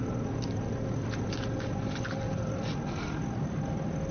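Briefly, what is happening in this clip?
Insects chirring in a steady high-pitched chorus, over a low steady rumble.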